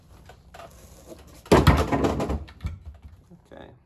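A heavy engine flywheel, just lifted off an old Subaru engine, being set down with a loud metallic clank and rattling clatter about two seconds in, after some handling noise.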